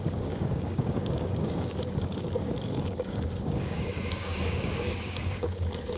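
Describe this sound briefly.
Mountain bike ridden fast over a dry dirt trail: wind rushing over the action camera's microphone, with a steady rumble and frequent small rattles and knocks from the bumpy ground.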